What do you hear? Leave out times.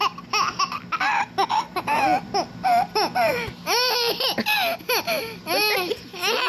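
Toddler laughing and giggling in a long run of short, high-pitched bursts.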